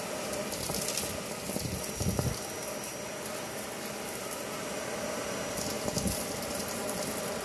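Dyson cordless stick vacuum running, its bare wand sucking up clumps of lint and debris from carpet: a steady motor whine with rapid clicks and rattles as bits are drawn through the tube.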